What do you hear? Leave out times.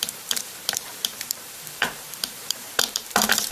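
A soft hiss.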